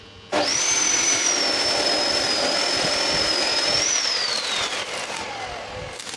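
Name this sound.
angle grinder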